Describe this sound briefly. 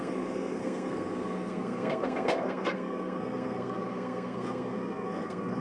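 Diesel engine of a JCB backhoe loader running steadily as it digs soil and loads it into a tractor trolley, with a few sharp knocks along the way.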